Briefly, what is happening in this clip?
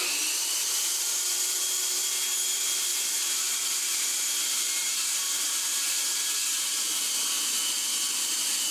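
DeWalt DW744X 10-inch table saw with a Diablo 60-tooth blade switched on and running with a steady whine, its blade being raised up through a new zero-clearance insert to cut the insert's blade slot.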